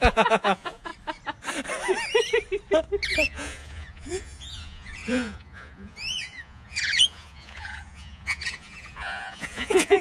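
Rainbow lorikeets calling: scattered shrill chirps and screeches, with a few sharp high chirps about five and a half to six and a half seconds in and denser chatter near the start and end.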